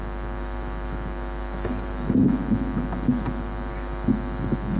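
Steady electrical mains hum through a public-address sound system, with a few short knocks partway through and near the end.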